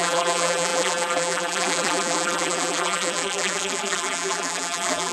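UAV America Eagle XF multirotor drone flying overhead, its propellers making a steady buzzing hum of several blended tones over a rushing hiss.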